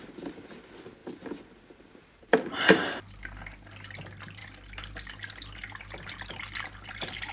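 Diesel fuel dripping from the heater's opened fuel line in faint irregular drips. There is one loud knock about two and a half seconds in, and just after it a low steady hum starts.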